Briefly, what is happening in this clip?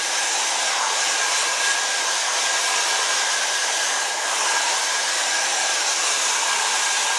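A hand-held hair dryer running steadily: a constant rush of air with a faint steady whine. It is drying freshly applied clear-coat lacquer on leather.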